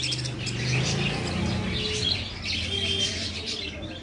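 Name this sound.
budgerigar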